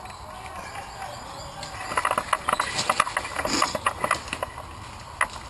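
Airsoft gunfire in woodland: a run of sharp, irregular cracks a little over one and a half seconds in, then a few single shots spaced about half a second apart.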